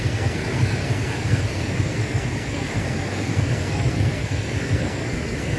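Steady rushing of water flowing over the rocks of a forest stream, with a low rumble underneath.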